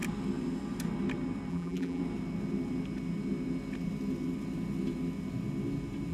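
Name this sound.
drone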